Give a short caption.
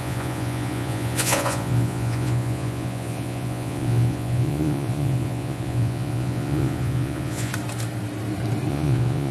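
A steady low mechanical hum.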